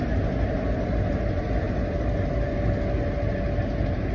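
Diesel locomotive engine running with a steady low drone as the locomotive creeps along the platform track, a faint steady whine above it.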